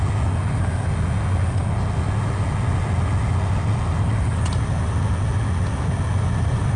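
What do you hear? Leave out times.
Steady low rumbling blower noise from repair-bench equipment.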